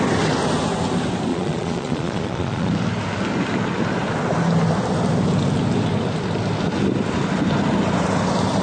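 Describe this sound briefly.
Cars driving past one after another, engines running.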